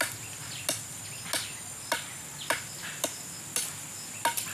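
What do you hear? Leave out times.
A high, steady insect drone runs throughout.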